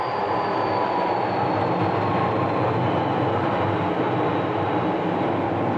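Kobe City Subway 6000-series train heard on board while running: a steady rumble of wheels on track with the Hitachi hybrid-SiC inverter and traction-motor whine, its tones slowly falling in pitch as the train slows.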